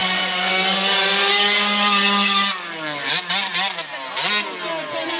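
Small motorcycle engine on a high wire, running at a steady, slowly rising pitch, then revved up and down in quick blips from about two and a half seconds in.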